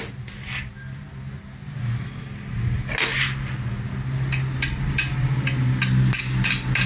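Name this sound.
spanner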